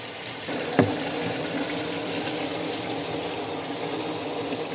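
Warm water from a utility-sink faucet running onto and into a plastic fluid-extractor syringe barrel as it is rinsed out. The flow grows louder a little under a second in, with a short falling bloop about a second in.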